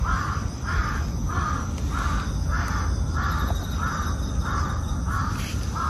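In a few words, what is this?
crow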